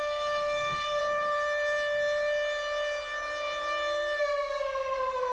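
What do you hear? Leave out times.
Civil-defense-style siren wailing on one steady pitch.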